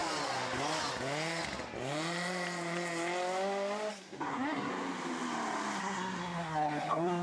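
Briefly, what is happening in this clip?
Historic rally car engines at full throttle on a tarmac stage: the first car revs up and down through its gear changes.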